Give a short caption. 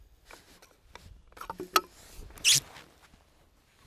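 Handling noise of a shooter settling behind an L96A1 sniper rifle on its bipod.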